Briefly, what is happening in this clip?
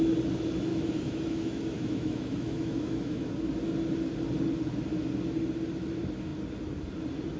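Jet airliner engines running at taxi idle, a steady droning tone over a rushing noise.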